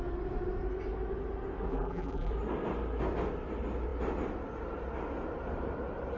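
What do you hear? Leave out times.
Inside a metro train carriage pulling out of a station: the traction motors whine, rising steadily in pitch as the train accelerates.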